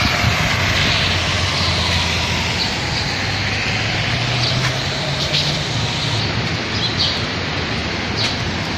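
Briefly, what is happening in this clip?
Steady rushing outdoor noise with the low drone of a passing motor vehicle.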